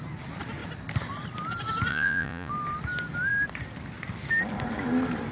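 High whistled notes rising in short steps through the middle, then a goat bleats once near the end.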